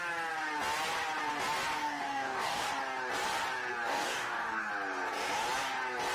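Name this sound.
motorcycle engine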